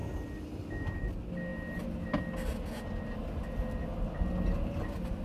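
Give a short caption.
Komatsu PC210 excavator running, heard from inside its cab.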